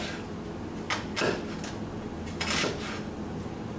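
Chef's knife cutting into an onion and knocking on a wooden cutting board: a few separate knocks, the loudest about one and a half seconds in.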